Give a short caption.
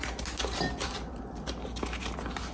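Paper banknotes and a clear plastic zipper pouch rustling and crinkling as cash is pulled out and fanned out by hand, in many small scattered clicks and rustles.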